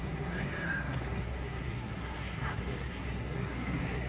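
Steady low rumble of traffic and car noise through an open car window, with a few faint, short high-pitched squeaks about half a second to a second in.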